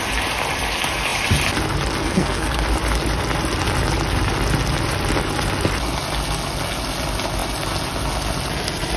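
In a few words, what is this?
frying food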